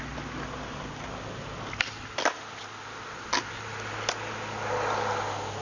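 Skateboard wheels rolling on asphalt, with a few sharp wooden clacks in the middle as the tail pops and the board lands a flip trick. The rolling grows louder near the end as the board passes close.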